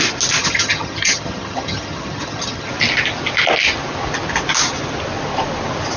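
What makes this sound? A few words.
handling noise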